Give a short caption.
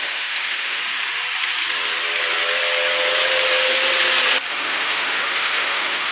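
TOMIX N-gauge 209 series 2100 model train running on plastic track: a steady mechanical whir from the motor and wheels, with fine rapid clicking.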